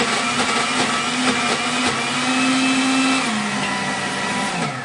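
Countertop blender motor running steadily while blending a thick chickpea hummus mix. Its pitch steps down about three and a half seconds in, and near the end the motor winds down with a falling pitch as it is switched off; the mix has stopped swirling freely.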